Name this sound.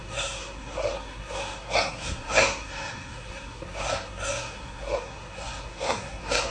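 breathing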